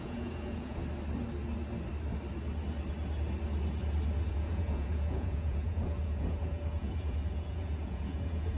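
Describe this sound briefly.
A DSB double-deck passenger train hauled by an ME class diesel locomotive rolling past and drawing away, a loud steady low rumble of wheels on rails and engine.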